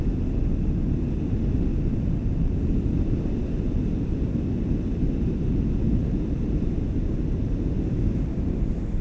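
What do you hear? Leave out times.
Airflow buffeting an action camera's microphone in flight under a tandem paraglider.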